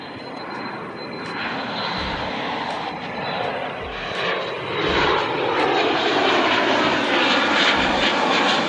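Bombardier Challenger 350's twin Honeywell HTF7350 turbofans at takeoff power as the jet climbs out overhead, the roar building and growing loud, with a whooshing sweep that falls in pitch as it passes. The sound cuts off abruptly at the very end.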